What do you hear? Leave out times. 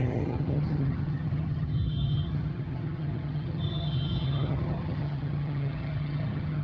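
Motorcycle engine running in slow city traffic, with a steady low rumble.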